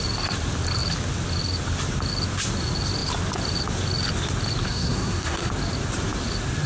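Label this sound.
insect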